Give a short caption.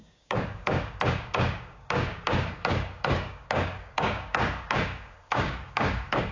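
Hammer driving nails into wooden floorboards.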